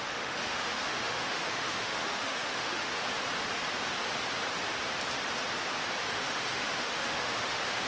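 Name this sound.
rain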